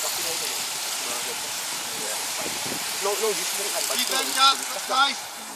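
Steady outdoor background noise, then from about three seconds in a few raised voices calling out, unclear words.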